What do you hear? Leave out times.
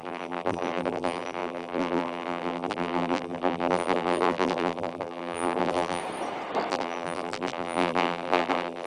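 Rotem-built Korail 5000-series (311000-series) electric train on Seoul Subway Line 1 running at speed, heard from inside the car: a steady rumble with wheels clicking over rail joints.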